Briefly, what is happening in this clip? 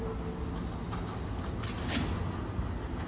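R188 subway train pulling away from the station.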